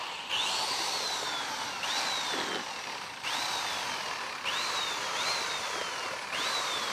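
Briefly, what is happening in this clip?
Drill-type electric puttu flour mixer with a long paddle, churning milkshake in a large aluminium pot.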